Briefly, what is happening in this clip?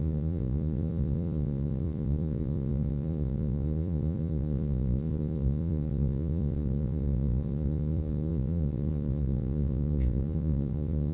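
Cabin noise of an Embraer E195 taxiing: the steady hum of its GE CF34 turbofans at taxi power over a low rumble, with a few steady whining tones.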